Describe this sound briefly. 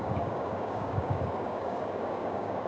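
Steady background rushing noise with a few faint low knocks, no voice.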